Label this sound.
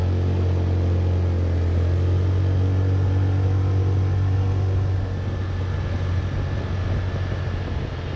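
motorbike engine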